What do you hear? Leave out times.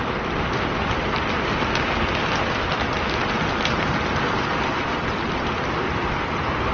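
Rain falling on a roof: a steady, even patter.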